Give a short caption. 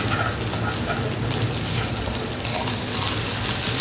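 Eggs frying in oil on a hot flat griddle (tawa).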